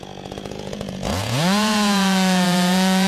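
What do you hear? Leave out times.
Husqvarna 562 XP two-stroke chainsaw at full throttle, cutting into a standing tree trunk. The engine note wavers as the chain bites into the wood.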